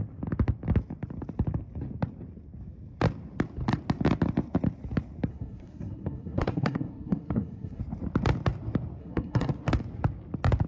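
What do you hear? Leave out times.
Big fireworks display.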